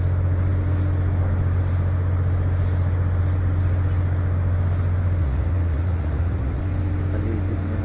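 Loud, steady low machine hum, unchanging throughout, with a faint higher tone riding over it.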